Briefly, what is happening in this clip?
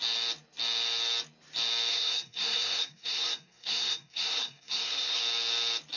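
Electric buzz with air hiss from an airbrush setup, chopped into short stretches by frequent brief breaks.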